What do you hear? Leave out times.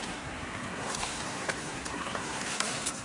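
Sea kayak being paddled across calm water: a steady wash of water with paddle blades dipping and water trickling off them.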